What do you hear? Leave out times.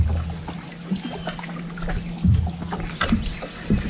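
Scattered knocks and thumps of gear being handled on a fiberglass bass boat's front deck.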